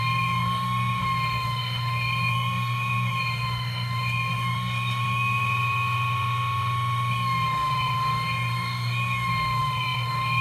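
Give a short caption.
Electric blower of a hot-air soldering rework setup running: a steady high whine that wavers slightly in pitch, over a low hum.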